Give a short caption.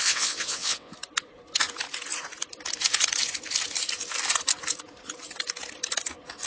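Crinkling plastic wrap and small paperboard boxes being handled and opened.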